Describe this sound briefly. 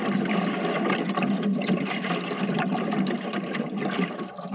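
A small boat engine running.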